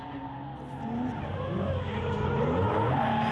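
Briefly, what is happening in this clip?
Turbocharged OM606 diesel straight-six of a Mercedes W124 drift car, revving up and down repeatedly through drifts, with the tyres skidding and squealing.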